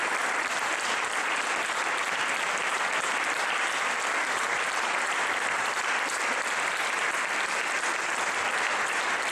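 Audience applauding: dense, steady clapping from many hands that keeps up evenly throughout.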